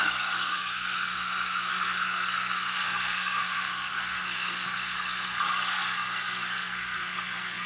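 Dental high-volume suction running steadily: an even loud hiss over a low hum.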